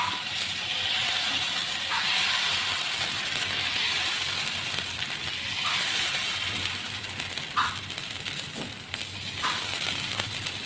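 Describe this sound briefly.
Dosa batter sizzling on a hot greased tawa while the bottom of a steel bowl spreads it in circles.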